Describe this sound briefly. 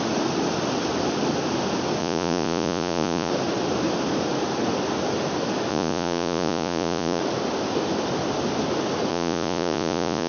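Water of the Vydra river rushing steadily.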